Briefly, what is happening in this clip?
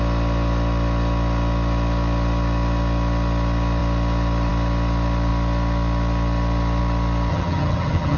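CNC plasma cutter cutting 2 mm stainless steel sheet: a steady hiss over a pitched electrical hum.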